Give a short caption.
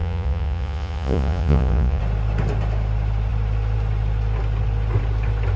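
A diesel engine of heavy machinery running steadily at idle.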